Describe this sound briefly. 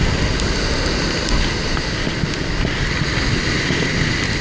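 Wind buffeting the microphone over ocean surf washing up the beach, a steady rushing noise, with a few faint clicks.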